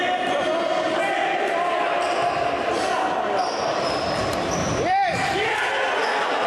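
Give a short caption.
Futsal play on an indoor court: shoes squeaking on the hall floor, the ball being kicked and bouncing, and players calling out, all echoing in the hall.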